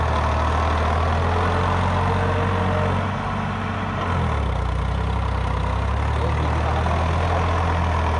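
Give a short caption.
Diesel farm tractor engine running steadily under load as its cage wheels churn through a flooded paddy.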